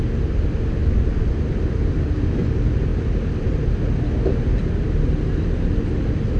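Steady, heavily muffled low rumble of outdoor background noise, with no distinct event standing out.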